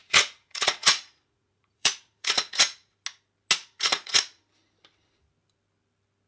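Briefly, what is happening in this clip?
Glock 17 Gen4 pistol being reassembled and worked by hand: sharp metal clicks and clacks come in short scattered groups.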